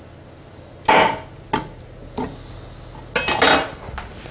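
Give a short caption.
Kitchen knife and utensils knocking and clattering on a wooden chopping board while an avocado is cut.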